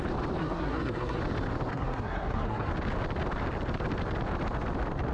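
Wind rushing over the helmet camera's microphone while riding a Yamaha XT225 dual-sport motorcycle, its air-cooled single-cylinder four-stroke engine running steadily under the wind noise.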